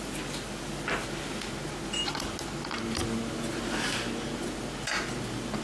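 Scattered light clicks and taps from hands setting dough balls down in a metal baking pan. The clicks come singly about a second in, as a quick cluster around two and a half seconds, and again near the end.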